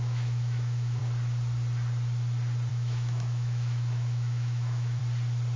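Steady low electrical hum, a single unchanging tone, with a few faint mouse clicks.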